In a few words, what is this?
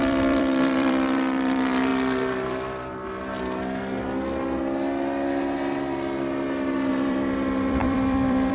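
model airplane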